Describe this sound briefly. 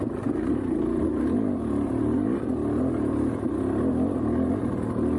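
Motorcycle engine running under way on a trail ride, a loud, steady, fluctuating drone.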